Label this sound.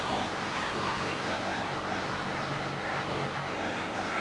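race cars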